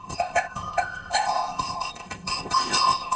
Patmos, Vagia, Griechenland - Alphütte
Mutter und Sohn beim Melken von Ziegen.
Juni 2002
Kampos, Greece, 6 June, 10:00